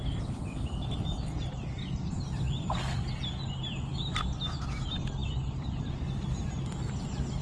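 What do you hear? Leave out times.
Birds singing and chirping over a steady low rumble of outdoor background noise, with a few light clicks.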